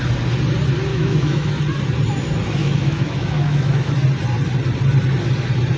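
A car's engine idling with a steady low hum, heard from inside the cabin.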